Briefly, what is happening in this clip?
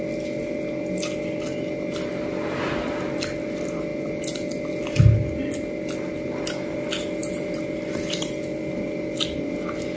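Close-miked eating by hand: wet chewing with many small mouth clicks, and fingers squishing rice and curry on a steel plate.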